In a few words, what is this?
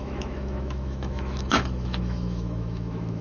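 metal parts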